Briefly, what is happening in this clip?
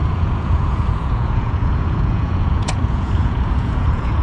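Steady low rumble of wind on the microphone.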